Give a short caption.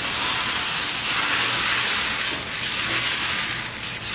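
Dosa batter sizzling on a hot iron dosa tawa.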